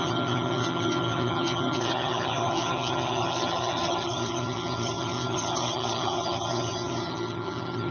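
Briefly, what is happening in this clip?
Old milling machine's electric motor running with a steady hum while a 1/4-inch masonry spade bit drills through the bottom of a ceramic bowl.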